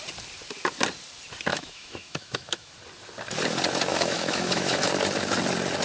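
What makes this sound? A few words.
salad spinner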